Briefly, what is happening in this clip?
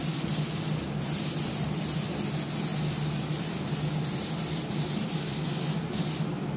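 Air spray gun spraying paint.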